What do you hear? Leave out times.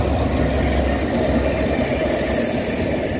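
Class 67 diesel locomotives with a test train running past.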